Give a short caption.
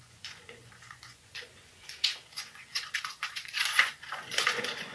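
Sugar glider running in a plastic exercise wheel: the quick clicking and clattering of its feet on the wheel and the wheel turning.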